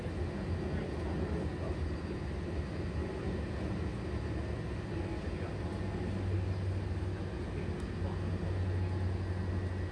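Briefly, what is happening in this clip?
Walt Disney World monorail running, heard from inside the car.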